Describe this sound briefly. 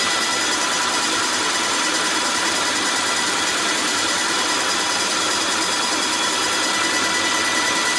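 Graco airless paint sprayer running steadily, its pump motor giving a constant whine while the spray gun sprays a fine stream of fluid into a bucket with a steady hiss.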